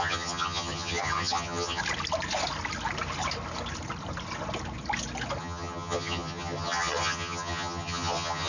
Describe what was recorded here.
I placed mics under the bridge to avoid s strong wind